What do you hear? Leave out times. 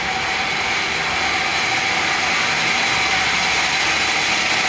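Large sawmill band saw running.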